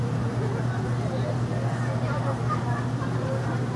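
A steady low hum with indistinct background chatter of people throughout; nobody speaks clearly.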